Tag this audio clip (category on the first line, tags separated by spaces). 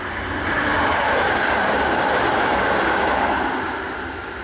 Soundscapes > Urban
Tram Drive-by field-recording